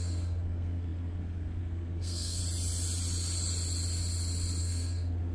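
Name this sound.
shushing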